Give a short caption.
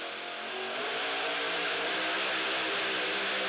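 Supercharged engine of a pulling tractor winding up under load.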